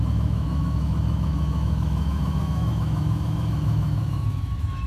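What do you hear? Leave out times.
Grave Digger monster truck's supercharged V8 running low and steady as the truck creeps up the ramps into its trailer.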